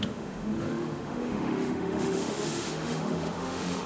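A man softly humming a low, wandering tune. About two and a half seconds in there is a brief rustle of cloth or skin contact.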